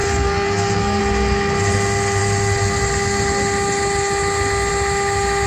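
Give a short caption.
CNC router spindle milling 10 mm aluminium plate with an end mill: a steady whine of several fixed tones over the noise of the cut.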